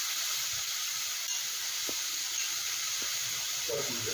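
Grated beetroot sizzling in hot oil with frying onion, green chilli and tomato in a kadai: a steady hiss that starts suddenly as the beetroot drops into the pan.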